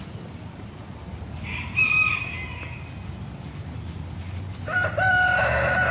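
Olive Egger rooster crowing once, a long cock-a-doodle-doo about four and a half seconds in that holds level and drops at the end. A shorter, higher-pitched call comes about one and a half seconds in.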